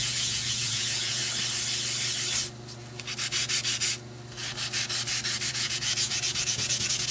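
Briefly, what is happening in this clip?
Coloured pencil shading on drawing paper: rapid back-and-forth strokes making a dry, scratchy hiss in long stretches, broken by several brief pauses.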